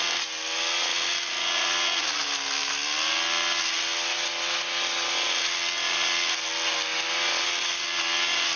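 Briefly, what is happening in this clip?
Petrol brushcutter with a BrushDestructor metal blade running at high revs while cutting lantana and long grass.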